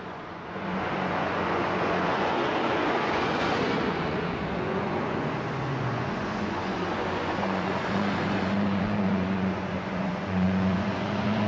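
Lamborghini supercars driving slowly past on a cobbled street. A swell of engine and tyre noise peaks about two and a half seconds in. After that a steady low engine note builds and grows louder near the end as a Lamborghini Aventador's V12 draws close.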